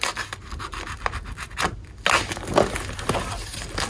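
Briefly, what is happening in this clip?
Protective plastic and foam packaging being pulled and stripped off a new electric scooter: irregular rustling and tearing with scattered small clicks.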